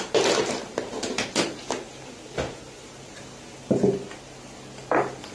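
A few short, scattered knocks and clinks of a small ceramic salt cellar and spoon being handled on a tabletop, the sharpest near the end.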